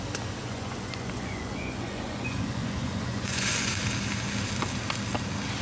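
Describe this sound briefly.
Chicken, pork and sausages sizzling on a charcoal grill, with a few sharp pops of fat.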